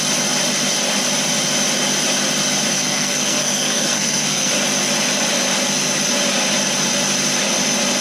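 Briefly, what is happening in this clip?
Small benchtop metal lathe running steadily while taking a slow facing cut across the face of the spinning workpiece: an even motor and gear hum with a thin high whine over it.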